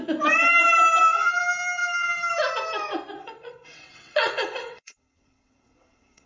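A cat yowling in a confrontation with another cat: one long drawn-out yowl of about three seconds, then a short one about four and a half seconds in.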